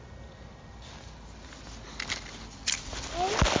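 About two seconds of faint outdoor quiet, then rustling and small knocks of a handheld phone being moved through grass. Near the end comes a sharp thump of handling on the microphone, the loudest sound.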